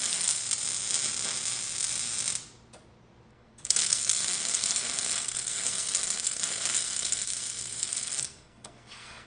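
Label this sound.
welder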